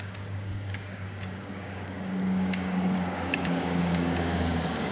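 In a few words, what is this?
ribbon cable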